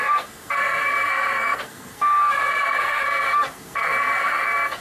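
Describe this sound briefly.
AX.25 packet radio data bursts from the radio's speaker: warbling modem tones in about six quick packets with short gaps, the traffic of a ping going over the radio link.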